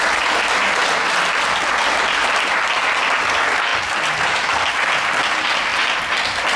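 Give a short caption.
A roomful of people applauding.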